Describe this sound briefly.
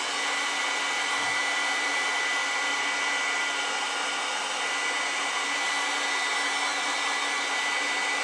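Handheld blow dryer running steadily, a constant fan hiss with a high whine, drying wet watercolour paint on paper.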